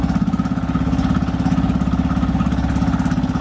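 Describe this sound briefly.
Outrigger fishing boat's engine running steadily while the boat is underway.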